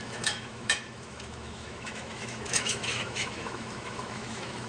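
Several light metallic clinks and knocks as a skinned squirrel is set on a stainless steel steamer rack, over a steady background of the pot steaming on the stove.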